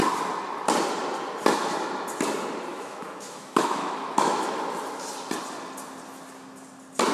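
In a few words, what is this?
tennis ball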